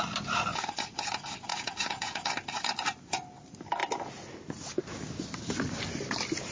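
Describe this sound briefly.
Metal utensils clinking and scraping against camp cookware: a string of sharp clicks and knocks with scraping in between.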